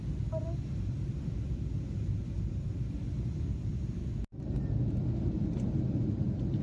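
Jet airliner on the ground after landing, heard from inside the cabin: a steady, loud low rumble of the engines and rolling wheels. It cuts out for an instant about four seconds in, then carries on the same.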